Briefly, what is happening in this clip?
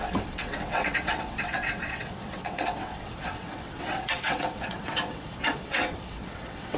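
Spring-ended metal straps being hooked onto the metal boiler cradles of a still's stand.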